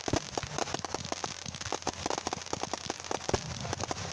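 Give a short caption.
Aerial fireworks: many shells bursting together into crackling gold and red stars, giving a rapid, continuous popping and crackling with no let-up.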